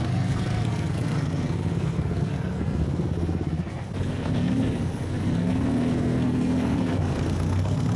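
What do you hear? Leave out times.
Small motorcycle and scooter engines running and passing close by, their pitch shifting as they ride.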